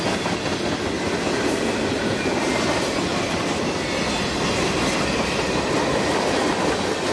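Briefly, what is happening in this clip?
Freight cars of a passing mixed freight train (tank cars, covered hoppers and boxcars) rolling by close at hand: a steady, loud rumble and clatter of steel wheels on rail, with faint high ringing tones from the wheels.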